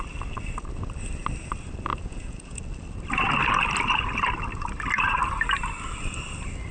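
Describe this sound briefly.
Underwater scuba sound as picked up by a camera.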